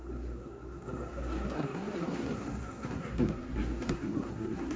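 H0e narrow-gauge model diesel locomotive and its flat wagons running along the track. There is a faint steady motor whine over a low rumble of wheels on rail, with scattered light clicks.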